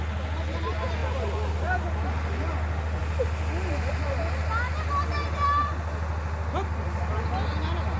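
Crowd chatter: many people talking at once over a steady low hum.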